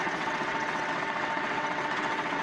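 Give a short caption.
Shifeng SF-350L tractor's diesel engine running under load with its PTO-driven 1.4 m rotary tiller turning the soil.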